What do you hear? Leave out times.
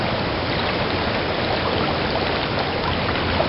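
Steady rush of a shallow river's current running over a riffle.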